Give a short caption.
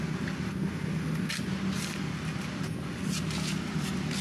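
An engine idling with a steady low hum, with a scattering of short light scuffs and rustles.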